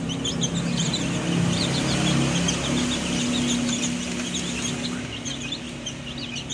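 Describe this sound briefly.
A flock of young chickens cheeping and clucking in a cage.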